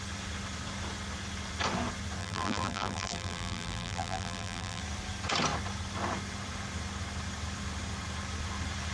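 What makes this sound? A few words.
hum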